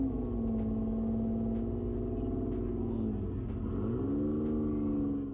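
Car engine accelerating: its pitch climbs and holds, dips about three and a half seconds in, climbs again, then cuts off suddenly near the end.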